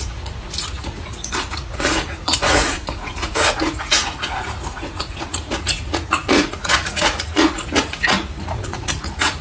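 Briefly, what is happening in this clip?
Close-up eating sounds: chewing and wet mouth sounds, with chopsticks clicking against a ceramic bowl.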